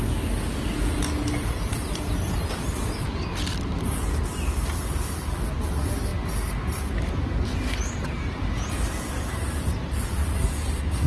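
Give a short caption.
Aerosol spray-paint can hissing in repeated bursts of varying length, stopping and starting many times, over a steady low rumble of vehicle traffic.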